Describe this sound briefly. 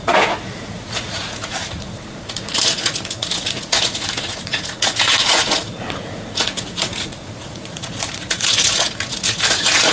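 Trading card packs being handled and torn open: foil wrappers crinkling and tearing in repeated bouts, with sharp taps and clicks of cardboard and cards.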